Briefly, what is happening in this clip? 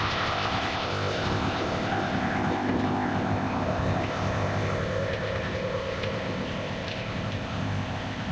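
A vehicle driving along a gravel road.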